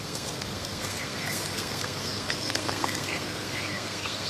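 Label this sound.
birds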